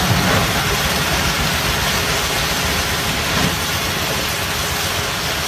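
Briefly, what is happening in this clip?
Horizontal wood grinder shredding pallets.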